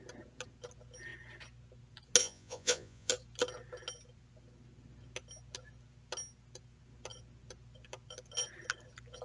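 Shimano 105 ST-5800 shifter's bare ratchet mechanism clicking as its levers are worked by hand, the pawls catching and releasing the gear ratchet teeth. Sharp small metallic clicks at irregular spacing, loudest about two to four seconds in, with a quick cluster near the end.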